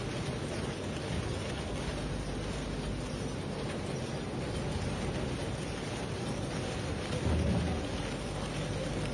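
Steady, loud din of packing-line machinery and conveyor in a snack factory, with a short low thump about seven and a half seconds in.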